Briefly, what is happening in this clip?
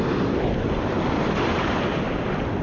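Wind buffeting the microphone over small surf washing onto a sandy beach.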